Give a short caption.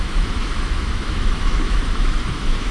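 Fast, choppy river current rushing and splashing against a canoe's hull, a steady hiss of moving water, with wind rumbling on the camera's microphone.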